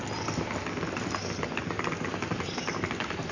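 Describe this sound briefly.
Irregular crackles and knocks of a feral cow shifting about in dry leaf litter and undergrowth.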